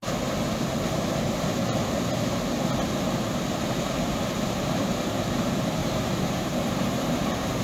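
Waterfall about ten metres high pouring into a rock pool: a steady, even rush of falling water, after a momentary dropout at the very start.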